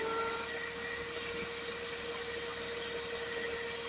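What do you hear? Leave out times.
Magnetic drill's motor whining steadily as it cuts a hole in thick steel plate.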